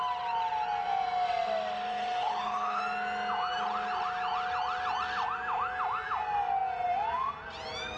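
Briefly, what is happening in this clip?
Several fire engines sounding their sirens at once. Long rising wails and rapid yelps overlap, and horns blast on and off underneath.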